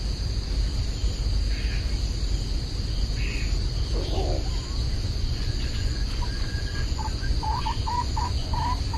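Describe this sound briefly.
Red junglefowl calling over a steady buzz of insects.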